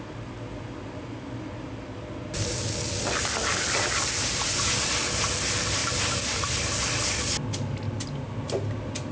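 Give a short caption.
Restaurant kitchen sounds over a steady equipment hum.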